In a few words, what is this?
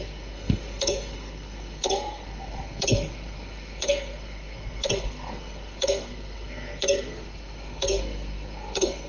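timer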